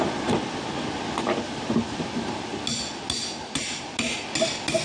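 A few sharp knocks on wood about a second apart, then a quick run of about six harsh scraping strokes.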